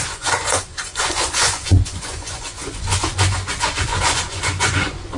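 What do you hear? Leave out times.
A kitchen knife sawing through crisp baked puff-pastry bakes on a wooden chopping board.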